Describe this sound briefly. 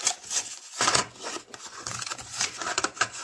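A Hot Wheels blister pack being torn open by hand: the plastic blister crinkles and crackles and the cardboard card tears and peels, in an irregular run of crackles and clicks with a few short pauses.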